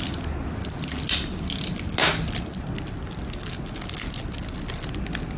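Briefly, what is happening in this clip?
Plastic shrink wrap on a deck of game cards being picked at and torn open.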